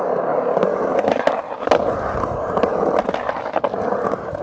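Skateboard wheels rolling on concrete: a steady rumble broken by scattered sharp clacks.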